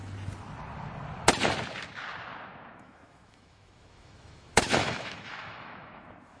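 .308 Winchester rifle firing twice, about three and a half seconds apart, each shot ringing out and fading over about two seconds.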